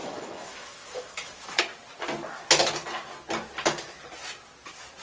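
Irregular sharp clicks and knocks, about ten of them and loudest about three seconds in, as the metal reel arm and fittings of a vintage 8mm film projector are handled and adjusted by hand.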